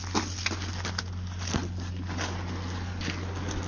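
Foil-faced duct insulation crinkling and rustling in irregular bursts, with a few sharp clicks, as it is handled and trimmed by hand, over a steady low hum.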